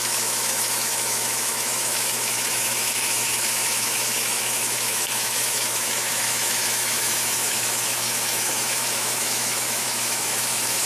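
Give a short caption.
Kitchen range hood fan running steadily with a low hum, over flour-coated chicken thighs frying in a stainless steel sauté pan. Chopped vegetables are scraped into the pan from a cutting board.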